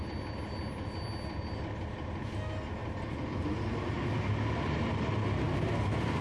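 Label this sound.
bus engine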